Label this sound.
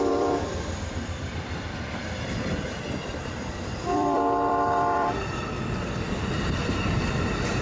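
train horn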